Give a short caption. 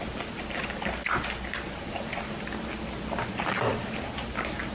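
Close-up chewing and crunching of fried tortilla chips from a loaded nacho plate.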